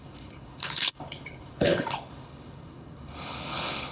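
A bottle's cork-style stopper being worked loose, with a brief rubbing squeak about a second in and a sharp pop a little before two seconds as it comes free. A long sniff at the bottle's neck follows near the end.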